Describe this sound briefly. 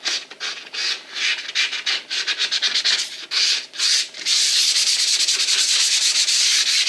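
CNC router spindle running with a steady high whine while milling a pocket in MDF.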